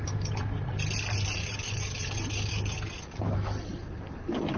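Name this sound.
fishing reel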